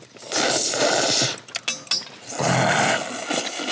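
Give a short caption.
A person slurping a big mouthful of cold buckwheat noodles: several long, noisy slurps, the last one the longest.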